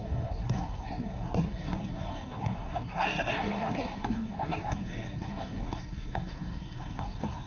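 A volleyball struck by hand twice, about a second apart, with sharp slaps. Players and onlookers shout out over background chatter a little later.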